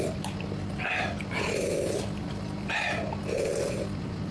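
A person's close-up breathing or mouth sounds: a short hiss followed by a lower huff, repeating about every two seconds.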